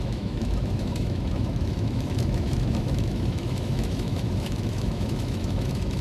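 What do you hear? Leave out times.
Car driving in rain, picked up by a dashcam: a steady low rumble of engine and tyres with the hiss of rain on the car.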